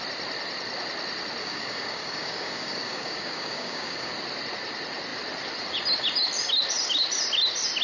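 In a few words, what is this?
bird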